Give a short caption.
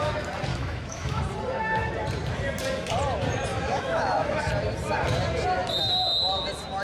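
Volleyball play in a reverberant gym: ball strikes and thuds with players' shouts and calls.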